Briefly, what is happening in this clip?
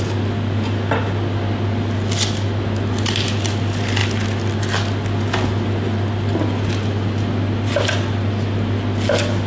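Knife cutting banana shallots on a plastic cutting board.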